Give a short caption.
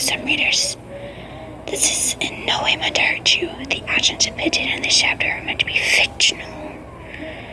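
A person whispering in phrases with short pauses.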